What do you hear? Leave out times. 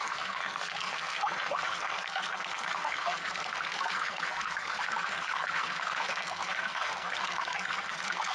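Running water trickling and splashing steadily, like a small stream, with a dense patter of small drips and splashes.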